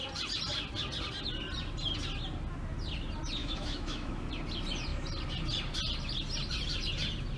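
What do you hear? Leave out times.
Small birds chirping in a dense, continuous chatter of rapid short high calls, with brief lulls.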